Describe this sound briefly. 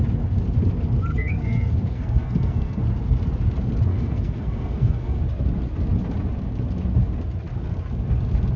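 Steady low rumble of a vehicle driving on a wet road, heard from inside the cabin, with a hiss of rain over it.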